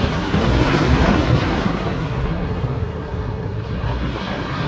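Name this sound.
ocean waves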